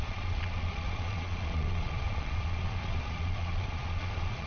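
Steady low drone of the ferry's engines and ventilation heard inside a passenger cabin, with a faint even hum higher up.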